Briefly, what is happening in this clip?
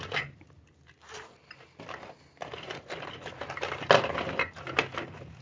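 Small plastic toy kitchen pieces clattering and clinking against each other and the table as they are handled and tipped out of mesh zipper bags, with rustling of the mesh.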